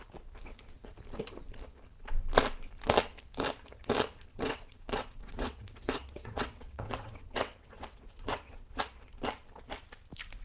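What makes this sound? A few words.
chewing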